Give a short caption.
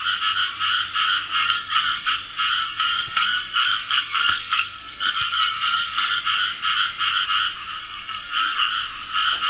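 A chorus of frogs calling in rapid trains of pulsed croaks.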